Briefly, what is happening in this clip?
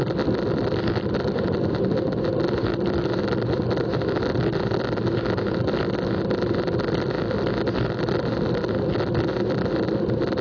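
Steady rushing wind on a bicycle-mounted action camera's microphone at racing speed, mixed with the hum of road-bike tyres on asphalt, with a few light clicks.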